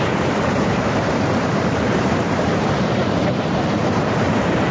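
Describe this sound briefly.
Small waterfall cascading over rocks into a pool: a steady, loud rush of falling water close by.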